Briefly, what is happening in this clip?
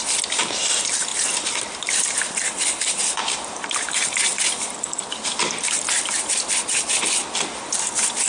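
A brush wet with kerosene scrubbing a spark plug: rapid, uneven scratchy strokes, with a few sharper knocks.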